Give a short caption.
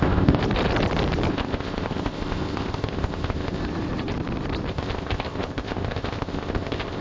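Heavy wind buffeting the microphone over the drone of a Mercury Racing 300R outboard as the boat runs at speed across the water.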